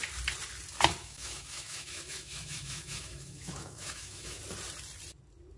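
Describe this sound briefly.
Plastic-gloved hand rubbing spice mix into raw fish pieces on a plate.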